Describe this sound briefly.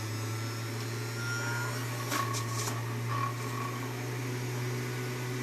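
Electric centrifugal juicer running and grinding apple pieces pushed down its feed chute with the plunger.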